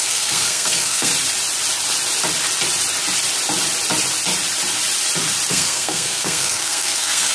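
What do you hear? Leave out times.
Onions and tomatoes sizzling in hot oil in a metal wok, with a steady hiss. A wooden spatula stirring them scrapes and knocks against the pan now and then.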